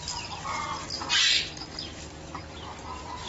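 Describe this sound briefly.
Domestic hens clucking quietly on and off, with a few sharp clicks or knocks scattered through.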